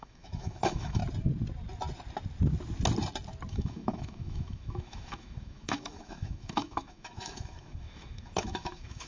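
Dry firewood being chopped and broken with an axe: four sharp strikes a few seconds apart, with lighter knocks and cracks of wood between them.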